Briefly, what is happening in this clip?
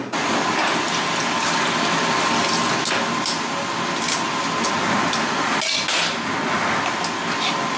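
Scattered sharp clicks and clinks of red clam (ark shell) shells and a shucking knife against a stainless steel bowl and counter as the clams are handled and opened.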